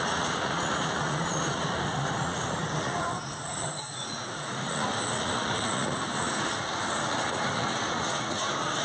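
Busy railway platform noise heard from a passenger coach's doorway: a crowd's voices and the shuffle of passengers climbing aboard with bags, over a faint steady hum from the stopped train.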